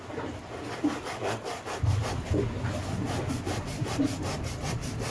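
Small knife blade cutting and scraping a groove into a soft foam fishing buoy, a steady run of short scraping strokes a few times a second, with a couple of dull bumps a little over one and a half seconds in.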